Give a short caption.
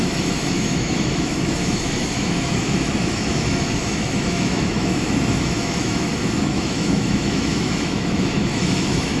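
Seoul Metro Line 9 Class 9000 electric multiple unit running at speed through a tunnel, heard from inside the car: a loud, steady rumble of wheels on rail and running gear.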